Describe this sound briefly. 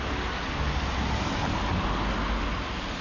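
City street traffic on wet asphalt.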